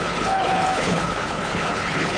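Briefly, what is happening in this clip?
Boat engine noise with wind and choppy water.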